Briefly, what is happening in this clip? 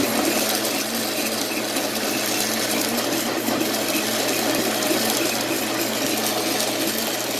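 Hamilton Beach personal blender running steadily as it purées soaked sea moss and distilled water into gel.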